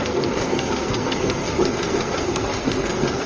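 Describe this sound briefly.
Juki LU-563 industrial walking foot sewing machine, driven by a servo motor through a speed reducer, running steadily and stitching leather piping with a fast, even stitch rhythm.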